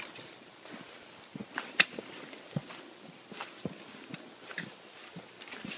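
Footsteps on a dirt trail strewn with dry leaves: faint, irregular crunches and scuffs, with one sharper click about one and a half seconds in.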